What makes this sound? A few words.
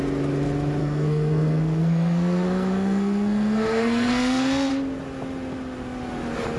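car engine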